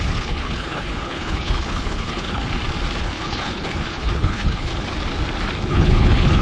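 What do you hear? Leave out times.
Wind rushing over the microphone of a moving e-bike.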